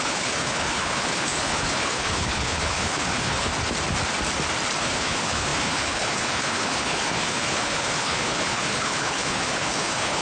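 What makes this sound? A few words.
hail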